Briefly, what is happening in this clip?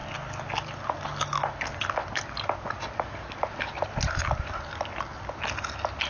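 Close-up mouth sounds of someone chewing marinated goat meat.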